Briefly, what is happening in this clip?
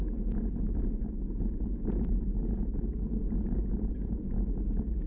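Electric mountain bike rolling over a gravel dirt track: a steady low rumble from the knobby tyres and the bike rattling on the rough surface, with scattered small ticks and knocks from stones.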